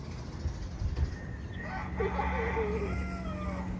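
An animal's wavering call, lasting about a second and a half and starting about two seconds in, over faint outdoor background noise.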